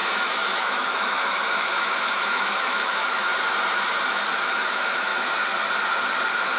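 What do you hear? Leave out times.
Homemade three-cylinder single-acting oscillating model steam engine running fast.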